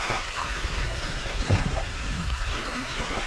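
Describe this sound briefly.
Shallow river current rippling past close by: a steady wash of moving water with many small splashes and trickles.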